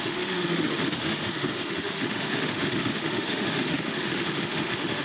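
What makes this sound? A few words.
blender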